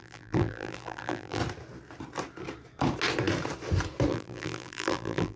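Cardboard box flaps being handled: steady rustling and scraping of the card, broken by three sharp knocks spread through the few seconds.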